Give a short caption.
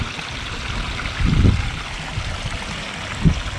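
Water of a small granite pondless waterfall spilling over the rocks into a gravel basin, a steady splashing trickle. A few low thumps break in.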